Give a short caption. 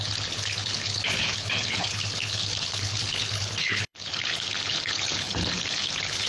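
Breadcrumb-coated sole fillets sizzling as they shallow-fry in hot oil in a pan: a steady frying hiss with occasional pops.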